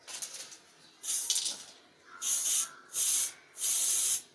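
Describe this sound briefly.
Aerosol spray-paint can hissing in bursts.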